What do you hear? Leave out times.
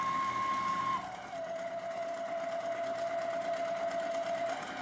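Electric sewing machine stitching around layered felt in several runs.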